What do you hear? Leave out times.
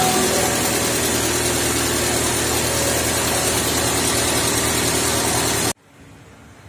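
Car engine idling steadily after start-up, with the radiator flush circulating through the cooling system.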